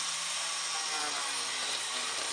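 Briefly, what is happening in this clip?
Handheld grinder with a cutting wheel running in two long passes, each starting with a rising whine as it spins up, cutting through a seized leaf-spring mounting bolt that won't come out.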